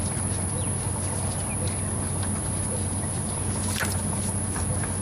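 Hands working parts at an engine's thermostat housing, over a steady low hum; one sharp click about four seconds in.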